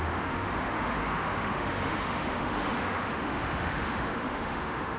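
Steady outdoor street ambience: the low rumble of road traffic.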